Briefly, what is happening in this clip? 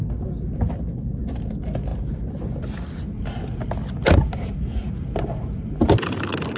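Desk-handling sounds over a low, steady room hum.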